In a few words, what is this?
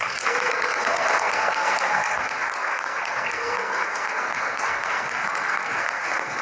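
applause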